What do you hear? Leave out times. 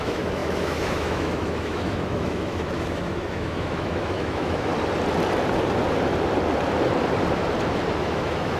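Steady rushing noise of moving water, like surf.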